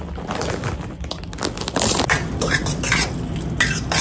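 A fork clinking and scraping against a stainless steel pan as noodles are stirred, the clinks coming thicker and louder from about two seconds in.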